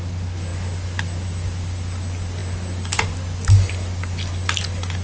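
Sparse, faint mouse clicks and key presses at a computer over a steady low electrical hum, with one dull low thump about three and a half seconds in.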